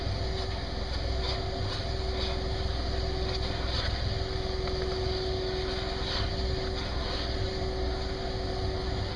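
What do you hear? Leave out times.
Shop vacuum running steadily, with a constant whine, as its hose is drawn over a short-haired dog's coat to suck up loose hair.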